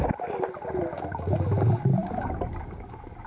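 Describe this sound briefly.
Water sloshing and gurgling around a diver's camera.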